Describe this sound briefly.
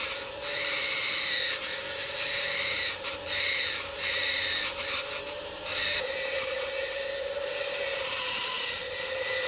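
Small high-speed rotary tool running at a steady pitch, its bit grinding into acrylic with a hissing scratch.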